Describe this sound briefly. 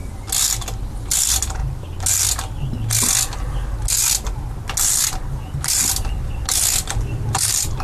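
Hand ratchet clicking on its back-strokes as the flywheel bolts are run down snug, before torquing.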